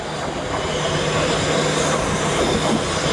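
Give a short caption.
Southeastern Electrostar electric multiple unit running into the platform, wheels on the rails and motors sounding steadily with a faint low hum.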